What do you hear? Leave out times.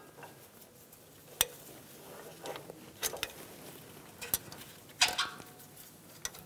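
Scattered light metallic clicks and clinks as an upstream oxygen sensor is unscrewed by hand from the exhaust manifold, its threads and wire turning. The clicks are irregular, a few of them ringing briefly.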